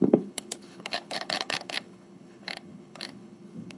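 Soft clicks and taps of a computer keyboard and mouse as text is moved around on screen, a quick cluster about one to two seconds in and a couple more near three seconds, after a brief low thump just after the start.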